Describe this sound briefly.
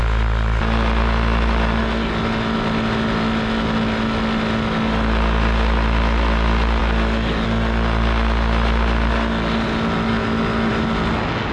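Paramotor engine and propeller running steadily in flight, with a constant droning note whose level shifts a few times.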